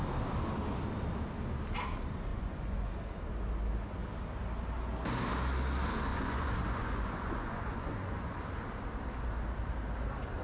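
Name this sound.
traffic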